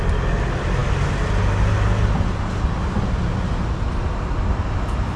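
Heavy vehicle engine idling, a steady low rumble.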